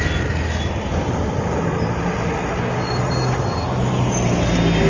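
Outdoor traffic ambience: a vehicle engine running as a steady low hum under road noise.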